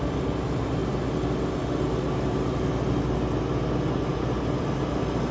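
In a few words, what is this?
tractor engine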